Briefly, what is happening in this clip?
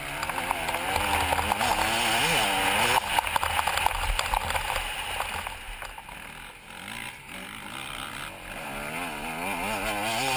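Motocross bike engine under race throttle, revving up and down as it is ridden round the dirt track, the pitch rising and falling with each gear and corner.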